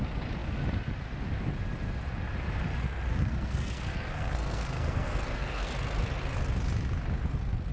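Engine of a tracked MAX ATV running under power as it slides through sharp turns in snow, with a low steady rumble. A rushing hiss of thrown snow builds about halfway through as the tracks churn sideways.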